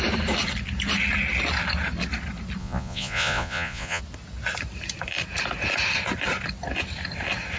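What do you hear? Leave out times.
Close-miked ASMR eating sounds: chewing and biting food, with many small clicks and wet mouth sounds.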